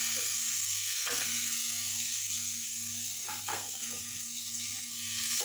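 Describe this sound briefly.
Onions and chili frying in an aluminium pot, sizzling steadily, while a wooden spoon stirs through them, scraping and knocking against the pot.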